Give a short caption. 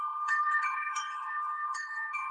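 Wind chimes ringing: several clear notes struck at irregular moments, each ringing on and overlapping the next.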